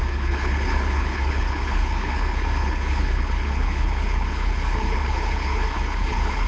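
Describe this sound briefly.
Eurocopter AS350 B3e single-turbine helicopter in flight.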